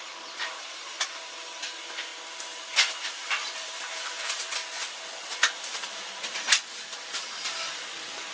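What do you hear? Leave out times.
Scattered light clicks and taps of a cloth tape measure and pencil being handled against a turned wooden vase.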